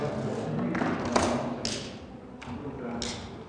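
Indistinct low talk of several people in a room, broken by four sharp clicks or taps: one at the start, two close together about a second in, and one more near the end.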